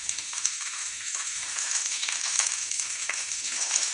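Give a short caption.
Rava-coated small fish shallow-frying in hot oil on a flat pan, a steady high sizzle that starts as the first piece goes down and keeps up as more are added. A few soft knocks sound through it.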